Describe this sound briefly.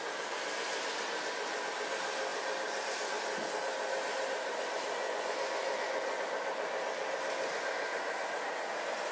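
O scale model trains running on the layout.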